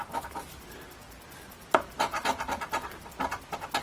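A coin scratching the coating off a scratch-off lottery ticket in quick, rapid strokes: a short run of scrapes, a pause of about a second, then a longer run.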